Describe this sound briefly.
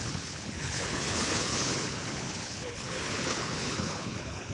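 Choppy lake waves breaking and washing onto the shore.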